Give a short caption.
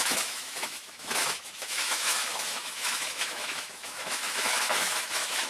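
Cardboard and plastic packaging rustling and scraping as a wrapped painting is pulled from its box and unwrapped, in irregular swells and bursts of crinkly noise.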